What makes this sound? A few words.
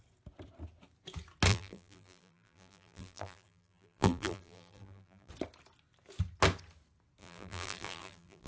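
water bottle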